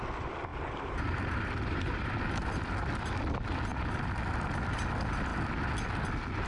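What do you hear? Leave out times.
Varla Eagle One electric scooter on off-road tyres riding a gravel and dirt trail: wind rumbling on the camera microphone and tyres crunching over gravel, with scattered small clicks and rattles.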